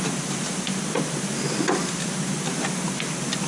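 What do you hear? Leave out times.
Scattered light clicks and brief scrapes of hard plastic and circuit boards being handled: a plastic memory air shroud being lifted out and DDR4 server memory modules being set loosely into the motherboard's DIMM slots. A faint low steady hum runs underneath.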